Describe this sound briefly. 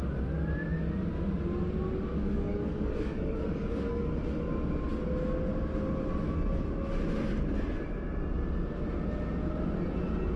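City bus heard from inside, driving.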